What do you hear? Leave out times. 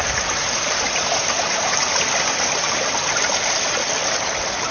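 A creek running and trickling down a rocky cascade, a steady, even rush of water.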